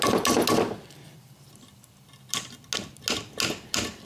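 Steel chute-blocker bracket parts clattering together as they are handled and fitted, then a run of light, even taps of a tool on the metal bracket, about three a second, starting about two and a half seconds in.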